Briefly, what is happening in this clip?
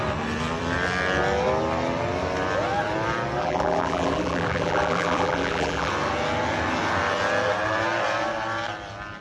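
MotoGP bikes' four-cylinder racing engines at full throttle, the pitch climbing steeply through each gear and dropping back at every upshift, again and again as the bikes accelerate past.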